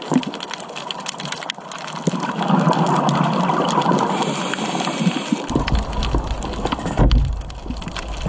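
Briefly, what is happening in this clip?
Scuba diver breathing underwater through a regulator.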